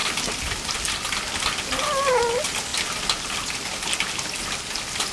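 A domestic cat gives one drawn-out meow, falling slightly in pitch, about one and a half seconds in, while a pair of cats mate. A faint patter of ticks runs underneath.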